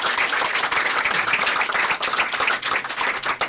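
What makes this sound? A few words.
applause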